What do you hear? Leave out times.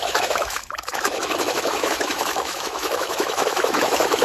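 A few light clicks and knocks.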